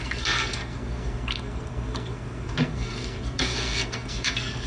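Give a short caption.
Long metal spoon stirring cheese curds in warm whey in a stainless steel stockpot: liquid sloshing, with irregular clinks and taps of the spoon against the pot's side and bottom, under a steady low hum. The curds are being warmed toward 115 degrees and pressed against the pot's side so they knit together for mozzarella.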